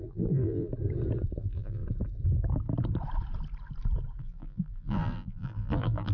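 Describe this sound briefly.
Underwater sound heard through a diving camera: water rushing and rumbling in irregular surges, with gurgling bubbles and a few sharp clicks.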